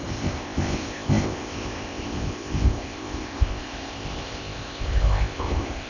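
Canister vacuum cleaner running steadily while its nozzle is worked over a carpet. The noise cuts in suddenly a moment after the start.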